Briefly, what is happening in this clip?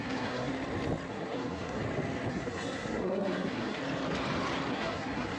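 Steady road and traffic noise heard from an open three-wheeled rickshaw riding along a city street.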